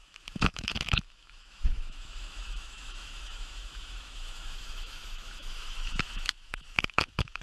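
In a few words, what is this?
river water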